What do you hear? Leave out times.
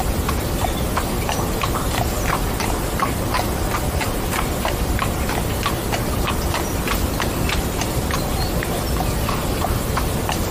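Horse hooves clip-clopping at a steady walking rhythm over an even hiss of rain.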